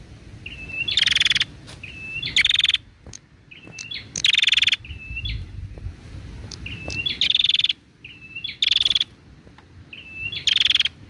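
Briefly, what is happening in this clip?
Female prenjak calling over and over.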